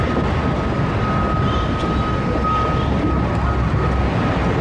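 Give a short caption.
Caterpillar 335F hydraulic excavator's diesel engine and hydraulics running steadily.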